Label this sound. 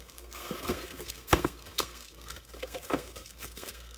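bubble wrap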